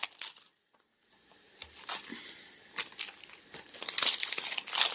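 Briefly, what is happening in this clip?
Clear cellophane wrap crinkling and tearing as it is peeled off a small cardboard cosmetics box.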